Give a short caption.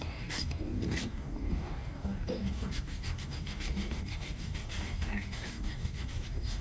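Large knife cutting and shaving the stalk end of a green banana hand.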